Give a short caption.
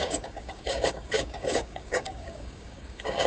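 Close-miked eating of noodles shoveled in with chopsticks from a bowl held to the lips, slurped in irregular bursts, with a few light clicks of the chopsticks against the porcelain bowl.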